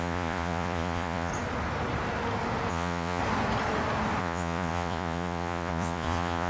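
Steady outdoor background noise with a low rumble, and short high bird chirps every second or so.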